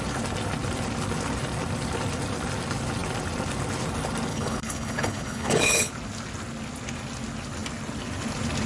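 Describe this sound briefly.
Venison and vegetable stew simmering and bubbling in a frying pan, later stirred with a wooden spatula.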